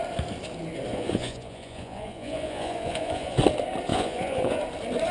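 Footsteps and gear rustle of an airsoft player advancing along a wall over rubble, with a few short knocks and faint voices in the background.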